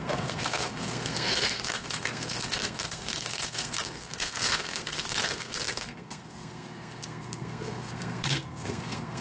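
Baseball card pack wrapper being crinkled and torn open, a dense run of crackles for the first six seconds, then quieter, with one sharp click near the end.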